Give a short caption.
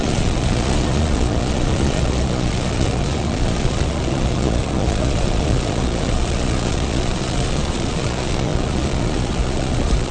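Hino heavy truck at highway speed in heavy rain, heard from inside the cab: a steady low engine drone under tyre-spray and rain noise.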